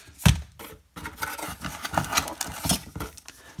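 Sealed foil trading-card packs crinkling and rustling as they are handled and laid down on a table, with small clicks. One sharp thump comes about half a second in.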